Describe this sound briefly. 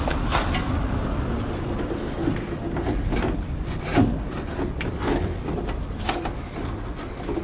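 Sheet-metal rain head being handled and pushed up into place against a gutter: scattered light knocks, clicks and scrapes.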